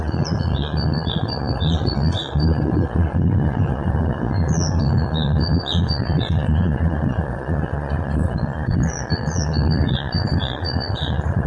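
A songbird sings three phrases of quick repeated high notes, each lasting two or three seconds, over a steady, gusting low rushing noise.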